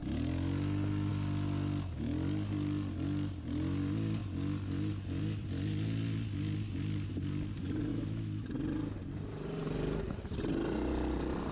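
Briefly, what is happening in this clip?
ATV engine running under load on a steep, rough dirt trail, its pitch rising and falling with the throttle.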